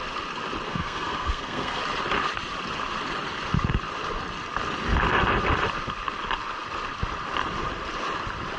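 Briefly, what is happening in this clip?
Water gurgling and splashing steadily along the hulls of a Hobie Cat sailing catamaran under way, with a few sharp slaps or knocks.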